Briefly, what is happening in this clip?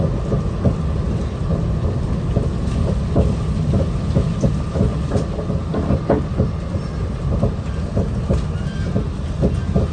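Steady low rumble and rattling of a moving passenger vehicle heard from inside the cabin.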